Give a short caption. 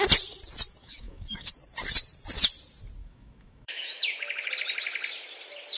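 A run of different animal calls. First a quick series of high, falling chirps and two short buzzy calls.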